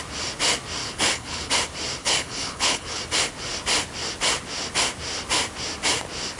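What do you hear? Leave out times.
A woman's kapalabhati (skull-shining) breathing.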